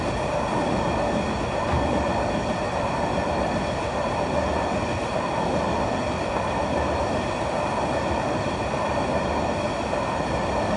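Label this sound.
freight train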